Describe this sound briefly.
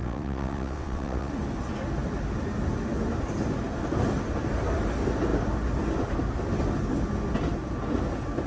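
Keihan limited-express electric train running at speed, heard from inside the leading car: a steady rumble of wheels on rail with occasional clicks over the rail joints.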